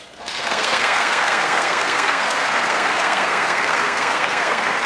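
Snooker audience applauding a pot, the clapping rising within half a second and then holding steady. It greets the pot that puts the player beyond reach in the frame.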